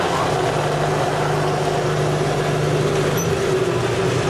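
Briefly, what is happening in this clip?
Homemade table saw driven by a single-phase 1,740 RPM induction motor, switched on at the breaker: a click.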